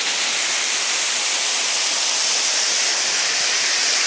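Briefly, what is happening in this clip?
Water of Wentworth Falls spilling over sandstone ledges into a pool.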